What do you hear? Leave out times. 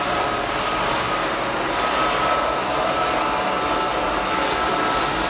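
OMXE 21 V cordless electric air blower running steadily, a motor and fan whine over rushing air, as its nozzle blows dust off a laptop keyboard.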